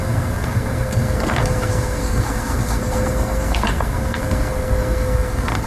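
A handful of scattered computer keyboard and mouse clicks, a second or two apart, over a faint steady hum.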